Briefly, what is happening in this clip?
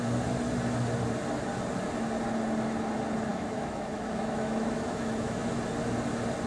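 LG VC2 washer-dryer's inverter direct-drive motor turning the drum fast during the wash, a steady motor hum under the rush of water and a wet double duvet churning in the drum.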